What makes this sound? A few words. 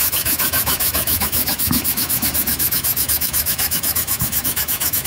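coloured pencil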